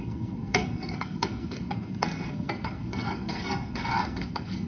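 A spoon stirring simmering spiced milk tea in a metal saucepan, clinking against the pan at an uneven pace, about two clinks a second, over a steady low hiss.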